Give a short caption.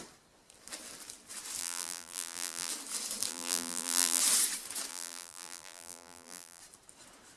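Cardboard box and plastic packaging being handled: scattered light taps and clicks.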